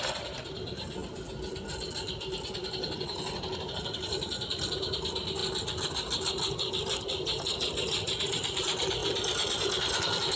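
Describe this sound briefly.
Large-scale garden-railway model train running along outdoor track: a steady mechanical rattle of wheels and running gear.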